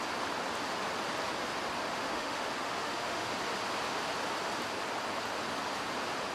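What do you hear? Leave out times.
Steady rain falling: a dense, even hiss that holds without let-up.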